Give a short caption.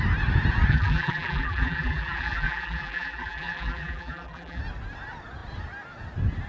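A large flock of snow geese honking, a dense, unbroken chorus of overlapping calls.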